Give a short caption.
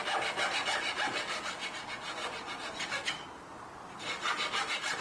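A small steel file rasping back and forth in a saw kerf cut across an oak miter corner, cleaning out the slot for a spline. It goes in two spells of quick, even strokes with a short pause between.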